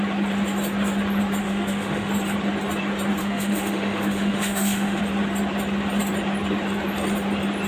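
A steady low hum over a constant hiss of room noise, with a faint click about four and a half seconds in.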